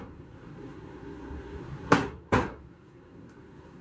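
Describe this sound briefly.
A string of revolver shots, .38 Special rounds fired from a Smith & Wesson M586.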